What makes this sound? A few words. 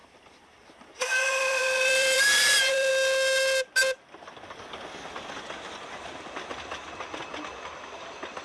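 steam locomotive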